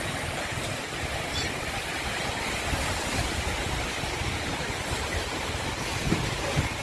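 Small sea waves breaking and washing up a sandy beach in a steady rush of surf, with wind rumbling on the microphone. A few soft knocks near the end.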